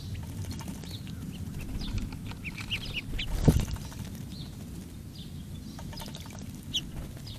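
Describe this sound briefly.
Small songbirds chirping with many short high calls, while birds bathe in a shallow bird bath, giving a few brief louder bursts of splashing and fluttering.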